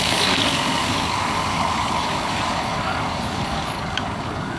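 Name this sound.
ambient noise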